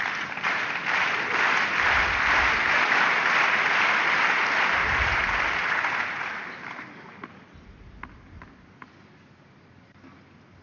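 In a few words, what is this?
crowd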